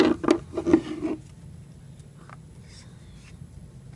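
Rough rubbing and rustling handling noise in a few bursts during the first second and a half, as craft supplies are picked up and moved close to the microphone. Then it falls to a low, quiet background.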